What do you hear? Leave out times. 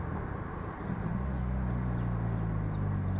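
Toyota Yaris T Sport's four-cylinder engine running through a custom exhaust, droning steadily under way.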